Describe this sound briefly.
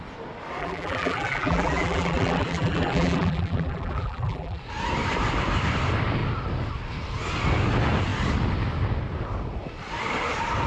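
Electric KTM Freeride dirt bike ridden fast on a dirt track, heard from a camera on the rider: a loud, continuous rush of wind and tyre noise with no engine note. It rises and falls with speed, dipping briefly several times.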